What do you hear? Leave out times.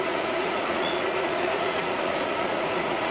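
Train's diesel engine running steadily, a hum with several steady tones.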